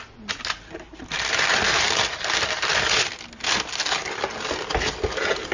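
Paper, card and plastic sleeves rustling and crinkling as they are pushed down into a cardboard box. The cardboard lid is then closed with two dull thumps near the end.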